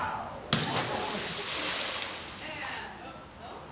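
A thrown carved pumpkin smacking into river water about a second in, then a splash of spray that fades over a couple of seconds.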